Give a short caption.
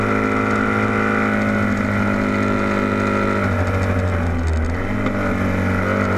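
Vintage racing motorcycle's engine heard from on board, running hard at high revs.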